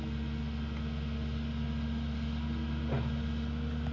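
Cat 310 excavator's diesel engine running steadily, with a single brief knock about three seconds in.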